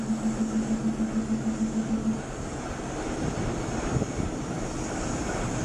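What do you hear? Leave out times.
Double-decker passenger coaches rolling past as the train pulls out of the station.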